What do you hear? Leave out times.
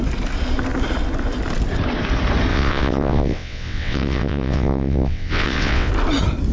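Wind buffeting the microphone and tyres rumbling over dirt as a mountain bike rides a jump trail.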